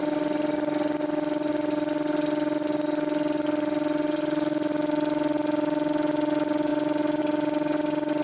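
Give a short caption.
Sherline milling machine running with a fly cutter taking a light facing pass, about five thousandths of an inch, across cold rolled steel.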